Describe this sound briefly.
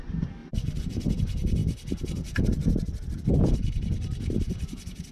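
A small wheel brush scrubbing the inside barrel of a grimy alloy wheel in repeated strokes, agitating wheel cleaner into the dirt.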